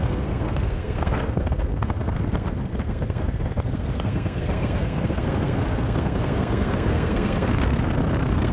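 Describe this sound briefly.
Kawasaki Versys 650's parallel-twin engine running under way, heavily buffeted by wind on the microphone.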